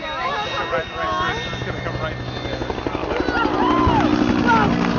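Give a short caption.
High, steady jet-turbine whine.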